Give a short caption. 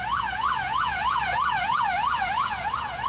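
Emergency vehicle siren in a fast yelp.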